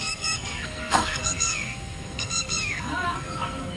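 Birds calling in three quick runs of short, high, arched notes. A single sharp crack about a second in is a cricket ball being struck, just after the bowler's delivery.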